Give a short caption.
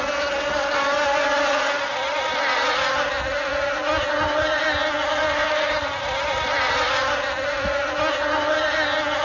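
A steady, high-pitched buzzing drone that wavers slightly in loudness but holds one pitch.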